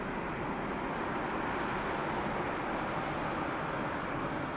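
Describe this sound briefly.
Jet engine noise from the Airbus A380's four engines at high thrust during departure.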